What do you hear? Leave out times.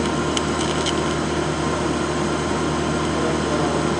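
TIG welder arc burning steadily as the throttle-pedal bracket is fully welded.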